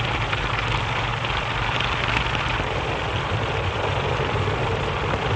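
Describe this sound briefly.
Heavy rain falling in a steady downpour, with a steady low rumble underneath, on an early sound-film track.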